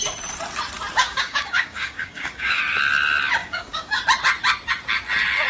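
Squeaky toy being chewed by a husky: a quick run of short, sharp squeaks, with one longer squeal about two and a half seconds in.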